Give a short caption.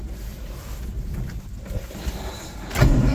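Keys jangling and clicking in the ignition of a 1983 Toyota Tercel wagon.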